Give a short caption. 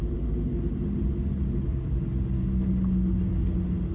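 Cabin noise of a Boeing 737-800 taxiing after landing: a steady low rumble of its CFM56-7B jet engines and rolling wheels, with shifting low hums.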